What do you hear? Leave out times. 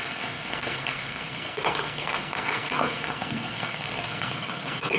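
Potatoes and peas frying in a metal kadai with a low, steady sizzle.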